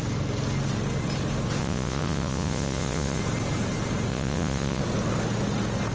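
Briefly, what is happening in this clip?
Motor-dog (motorised towing tracker) engine running steadily under load as it pulls a sled over packed snow, heard from the towed sled.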